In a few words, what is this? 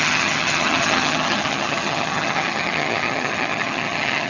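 concrete mixer truck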